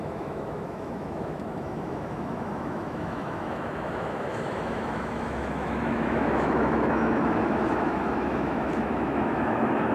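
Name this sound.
jet airliner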